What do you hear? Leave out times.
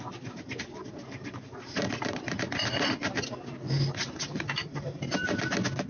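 Kitchen knife chopping on a thin plastic cutting board.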